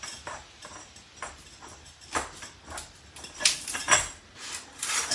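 Minneapolis Moline R tractor's metal oil filter canister shell being worked off its filter base by hand: sliding, scraping handling noise with a few sharp metal knocks and clunks, the loudest about four seconds in.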